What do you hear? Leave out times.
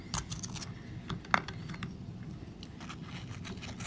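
Hand digging tool scraping and picking at a soaked, crumbling dig-kit block in a glass dish of water.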